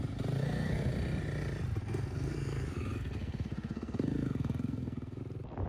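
Dirt bike engine running hard under a rider, its pitch rising and falling with the throttle. It starts abruptly just after the start and drops away to something quieter near the end.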